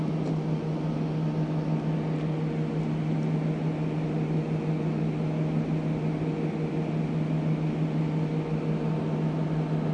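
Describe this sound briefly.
Steady machine hum at one constant low pitch, unchanging throughout.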